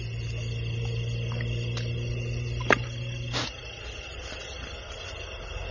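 A steady low hum that cuts off suddenly a little past halfway, with a few sharp clicks or knocks, the loudest about two and a half seconds in, over a continuous high hiss.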